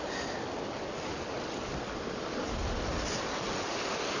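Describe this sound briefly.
Sea surf washing against a rocky shore, with wind on the microphone.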